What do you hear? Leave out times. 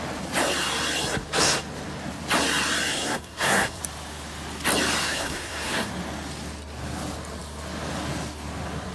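Carpet extraction wand working wet carpet under strong vacuum suction.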